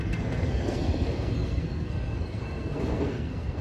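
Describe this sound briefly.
A freight train of empty intermodal well cars rolling past close by.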